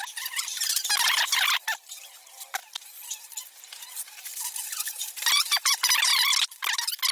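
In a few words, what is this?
vegetable cutting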